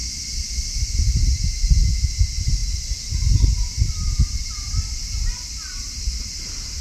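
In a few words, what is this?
footsteps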